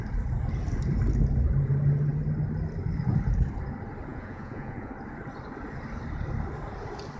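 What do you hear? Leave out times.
2013 Chevrolet Camaro's 3.6-litre V6 with a straight-piped exhaust accelerating hard.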